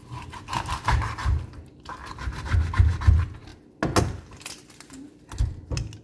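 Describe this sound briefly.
A large kitchen knife cutting up a raw whole chicken on a plastic cutting board: several sharp knocks as the blade hits the board.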